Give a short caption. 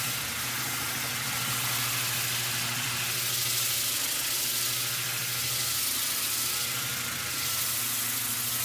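Makita rotary sander/polisher running steadily, its 40-grit disc on an oversized foam pad grinding across walnut end grain to level a cutting board. The motor hum holds a constant pitch, and the level swells gently as the pad is moved over the board.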